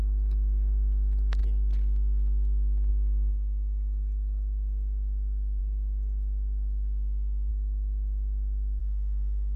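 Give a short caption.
Steady electrical mains hum: a loud low buzz with a stack of overtones.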